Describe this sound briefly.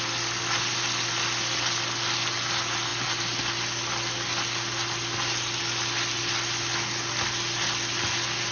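Shirataki noodles (ito konnyaku) and chopped hen chicken sizzling steadily in an oiled pan as they are stir-fried and tossed.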